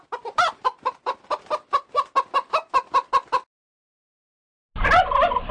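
Domestic hen clucking, a quick even run of about five clucks a second lasting three and a half seconds. After a short gap, a turkey gobbles in one rapid warbling burst of just over a second near the end.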